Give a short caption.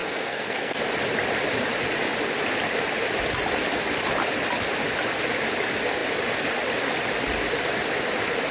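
Shallow rocky stream running steadily over stones and small cascades.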